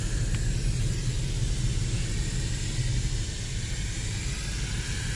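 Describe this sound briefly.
Garden hose pistol-grip spray nozzle on its mist setting, hissing steadily as it wets dry-poured concrete to start it curing.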